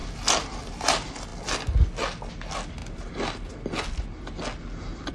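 A person chewing food close to the microphone, ASMR-style: a run of short wet mouth clicks and smacks, roughly two a second, as he eats a small hot snack.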